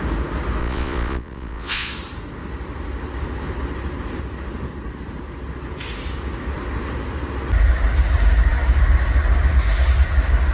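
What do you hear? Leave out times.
GE freight diesel locomotives rumbling past with wheels running on the rails.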